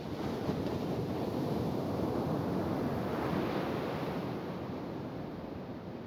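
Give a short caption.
Ocean surf breaking on a sandy beach.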